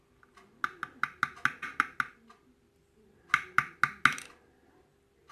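Small sharp metallic clicks and taps as steel tweezers work the key pins out of a small brass Squire lock core: a quick run of about eight clicks, then a second cluster of about five, then a single click.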